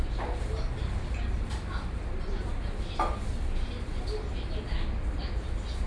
Beitou, Taipei - In the restaurant
In the restaurant, Sony PCM D50 + Soundman OKM II